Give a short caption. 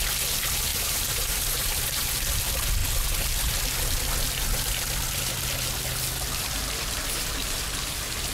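Light rain pattering: a soft, steady hiss full of tiny drop ticks, with a faint low hum underneath.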